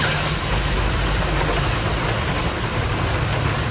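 Steady car-cabin background noise: a low rumble under a faint hiss, with no distinct events.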